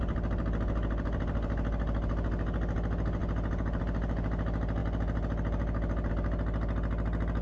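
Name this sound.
boat engine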